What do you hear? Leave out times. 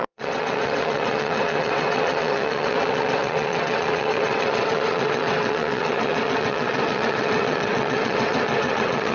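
Milling machine face-milling a welded steel block.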